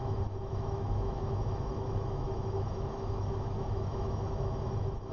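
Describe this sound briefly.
Cab noise of a Bulgarian class 45 electric locomotive running at speed.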